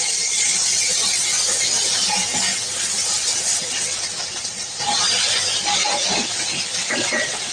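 Food sizzling in a frying pan on a gas hob while a utensil stirs and scrapes in the pan. The hiss is strongest in the first second or so, and a few sharp clinks of the utensil against the pan come near the end.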